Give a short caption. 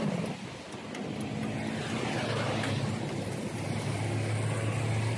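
Road traffic passing close by.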